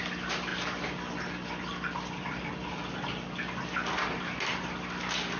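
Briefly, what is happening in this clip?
Bible pages being turned, a few short papery rustles.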